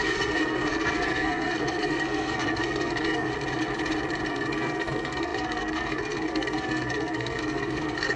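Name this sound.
truck engine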